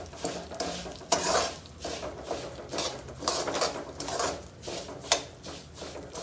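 Long slotted steel spatula stirring and scraping broken wheat around a steel kadai as it roasts in ghee over a low flame, with repeated irregular scrapes and clinks of metal on metal.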